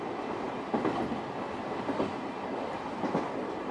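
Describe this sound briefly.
Running sound inside an old JNR SuHaFu 42 passenger coach: a steady rumble of wheels and bogies on the rails.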